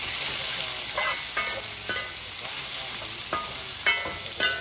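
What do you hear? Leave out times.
Sliced bamboo shoots sizzling in hot oil in a steel wok as they go in and are stir-fried with a metal spatula.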